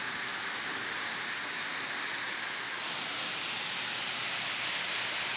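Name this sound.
rain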